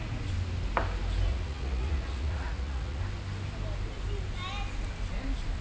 Children playing at Turó Parc in Barcelona